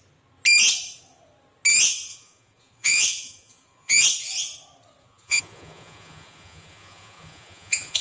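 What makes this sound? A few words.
lovebird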